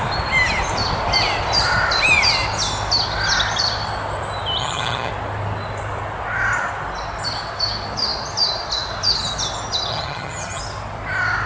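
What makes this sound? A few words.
jay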